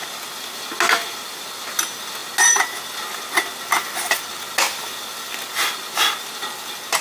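Metal and glass clinks at the top of a samovar as its lid and fittings are handled and a glass teapot is set on top: about ten sharp clinks, each ringing briefly.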